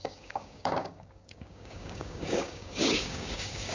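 A few light clicks and taps as a paper instant-ramen cup and chopsticks are set down, with chewing of the last bite. Then two breathy huffs and the rustle of a tissue wiping the mouth after eating very spicy noodles.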